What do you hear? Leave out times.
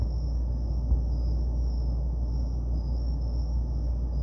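Steady background noise: a strong low hum with a faint high-pitched trill pulsing evenly above it, like an insect's chirping.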